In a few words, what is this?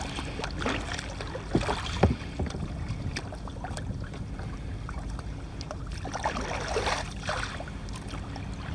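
kayak paddle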